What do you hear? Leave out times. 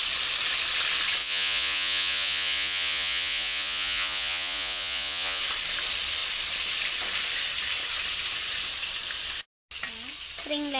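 Chicken drumsticks deep-frying in hot oil in a wok: a loud, steady sizzle that slowly eases, with the occasional scrape of a slotted metal spatula turning the pieces.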